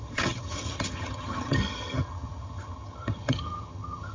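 Scattered sharp clicks and knocks of tape measures and hand tools being handled on a vinyl plank floor, about five in all. A faint whistled note comes in near the end.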